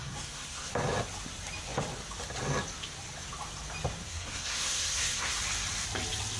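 Chili paste and sliced onion frying in oil in a wok, stirred with a wooden spatula that knocks and scrapes a few times, about a second apart. The sizzle grows louder about two-thirds of the way in.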